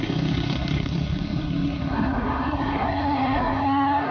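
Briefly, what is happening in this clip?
Cattle mooing.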